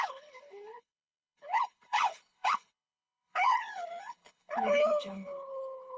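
Pomeranian giving a run of short yips and whines, then one long howl near the end that slowly sinks in pitch.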